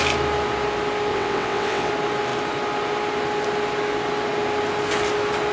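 Steady hum with a constant tone and a faint even hiss from the idling TIG welder's cooling fan, with a brief burst of hiss right at the start.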